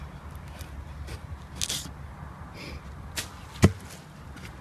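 A sharp wooden stick being hammered down inside a bamboo tube to break out its inner node: a few irregular knocks, the sharpest about four seconds in.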